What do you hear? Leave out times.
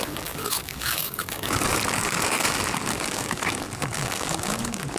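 Crinkly plastic chip packets rustling and crumpling as hands dig into them, with crunching of crisps being bitten and chewed.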